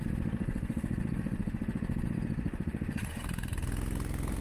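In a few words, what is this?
snow vehicle engine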